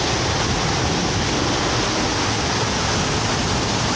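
Large waterfall pouring close by: a loud, steady, even rush of falling water, heard from the rock shelter behind the falling curtain.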